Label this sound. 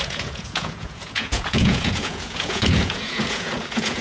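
car extrication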